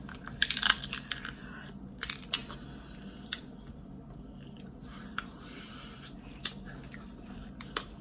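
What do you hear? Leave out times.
Close-miked chewing and biting of boiled seafood.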